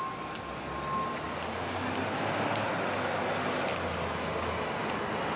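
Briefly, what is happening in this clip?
City street traffic: a vehicle's engine running close by.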